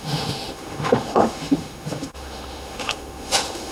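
Scattered short knocks and scuffs of handling, the loudest a little over a second in, with a few fainter ones later.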